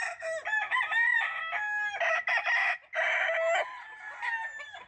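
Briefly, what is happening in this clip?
A spangled Walter Hall Mug gamefowl rooster crowing over and over.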